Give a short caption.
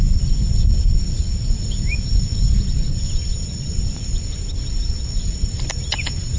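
Steady high-pitched insect drone, two even tones held throughout, over a low rumble, with a few faint clicks as the snare's string and sticks are handled.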